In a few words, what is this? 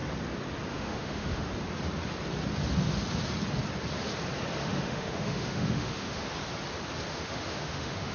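rain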